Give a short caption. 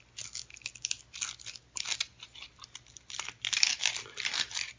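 Sandpaper wrapped around a wooden dowel, twisted back and forth by hand inside a drilled hole in a purpleheart wood spinner body, rasping in short, irregular scrapes with small pauses. The hole is being sanded out so the balls will fit.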